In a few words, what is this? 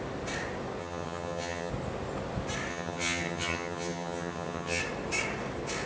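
crow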